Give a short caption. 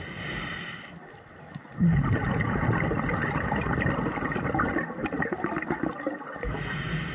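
Underwater bubbling and gurgling in two long bursts, with shorter high hisses in between: the rhythm of a scuba diver breathing through a regulator, exhaled bubbles alternating with the hiss of each breath in.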